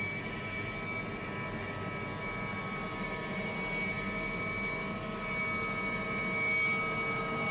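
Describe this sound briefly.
Steady running noise of a moving vehicle.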